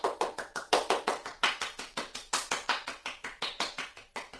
Sound effects > Human sounds and actions
A series of me recording multiple takes in a medium sized bedroom to fake a crowd. Clapping/talking and more original applause types, at different positions in the room. Recorded with a Rode NT5 XY pair (next to the wall) and a Tascam FR-AV2. You will find most of the takes in the pack.
Applaud, Applauding, Applause, AV2, clap, clapping, FR-AV2, individual, indoor, NT5, person, Rode, solo, Solo-crowd, Tascam, XY